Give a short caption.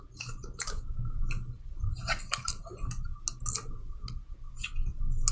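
Scattered light clicks and crinkles of trading cards and clear plastic being handled by gloved hands, uneven and irregular, over a faint steady hum.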